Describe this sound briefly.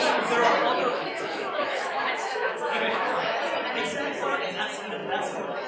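Many people talking at once in a large hall: indistinct, overlapping conversation with no single voice standing out.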